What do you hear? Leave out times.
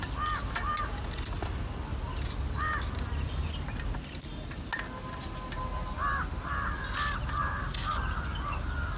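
Short irregular clicks of a small knife cutting small onions against a steel plate.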